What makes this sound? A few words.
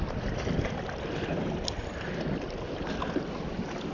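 wind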